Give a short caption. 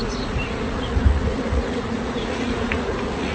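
Honey bees humming steadily at a hive entrance, many bees flying in and out on warm-weather flights, the colony busy with foraging.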